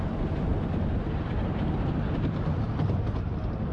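Ride-on miniature railway train running along the track, heard from aboard: a steady low rumble of wheels on the rails.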